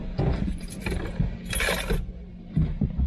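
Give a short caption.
Rustling and small clicks from a person handling things in a car's driver seat, over a steady low hum.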